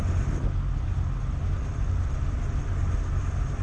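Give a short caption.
Steady, heavy low rumble of a tugboat underway, its diesel engines running under a haze of wind noise.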